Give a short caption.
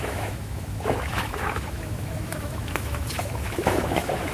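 Wind buffeting the microphone, making a steady low rumble, with scattered short rustles and clicks over it.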